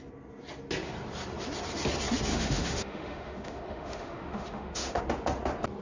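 Gritty scraping and rubbing of a thick cement-and-perlite mix being worked into place by hand, followed near the end by a quick run of about six light taps.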